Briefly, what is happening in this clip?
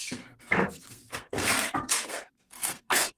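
Wooden hand float (fratacho) rubbed in quick back-and-forth strokes over freshly applied cement render mixed with plaster of Paris on a lintel, floating it smooth as it begins to set.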